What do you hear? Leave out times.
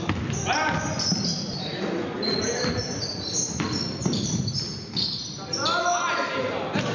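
Indoor basketball game: the ball bouncing on the court with players' indistinct voices and calls, echoing in a large gym hall.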